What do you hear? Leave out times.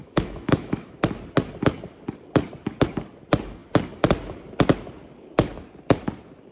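Funke Yggdrasil 100-shot compound firework cake firing rapidly.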